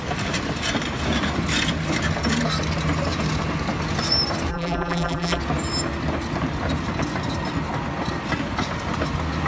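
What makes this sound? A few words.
excavator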